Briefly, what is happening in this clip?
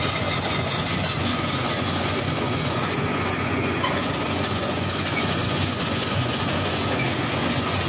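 A freight train's container flat wagons rolling past close by: a steady rumble of steel wheels on the rails, with clattering over the rail joints and a faint thin squeal from the wheels.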